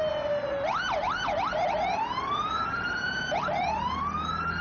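Police car siren: a few quick up-and-down yelps about a second in, then two slow rising wails, over a low rumble of traffic.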